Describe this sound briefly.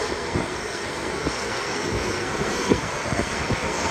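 Twin turboprop engines of a de Havilland Canada DHC-6 Twin Otter floatplane running at low power as it taxis on the water: a steady propeller drone with a thin, high whine over it.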